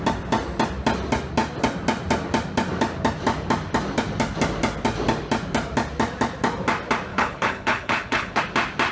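Rapid, evenly spaced light taps of a metal paintless-dent-repair tool on a car's steel fender, about four a second, each with a short metallic ring: the finishing stage of a dent repair, knocking down the small high spots so the panel is left flat for paint.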